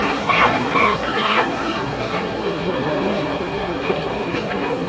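Gulls calling: many short rising-and-falling cries, thick at first and thinning out after about two and a half seconds, over the steady rush of river water.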